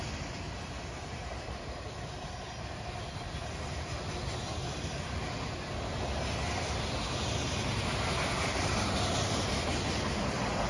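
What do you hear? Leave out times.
Diesel freight train rolling past at close range.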